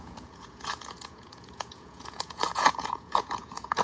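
A 2020 Bowman baseball card pack's wrapper being torn open by hand, crinkling in an irregular run of crackles that is loudest a little under three seconds in.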